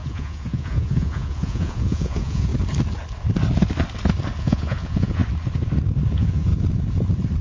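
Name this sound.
horse hooves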